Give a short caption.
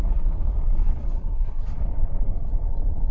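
Car engine running steadily at low revs, heard from inside the cabin while the car is reversed and crept slowly into a parking space.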